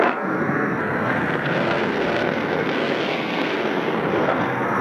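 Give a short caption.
Wind rushing over the microphone of a camera on a paraglider in flight.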